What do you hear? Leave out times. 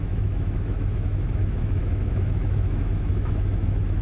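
Toyota AE86's five-valve 4A-G engine idling steadily, heard from inside the cabin.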